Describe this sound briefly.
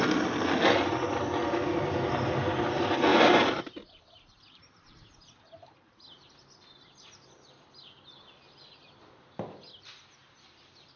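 A gas blowtorch roars steadily into a wood stove's firebox to light the stacked kindling.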